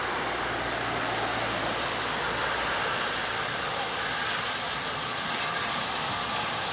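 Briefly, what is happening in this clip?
Steady rumble of a steam tank locomotive and its coaches approaching slowly, mixed with road traffic on the bridge above.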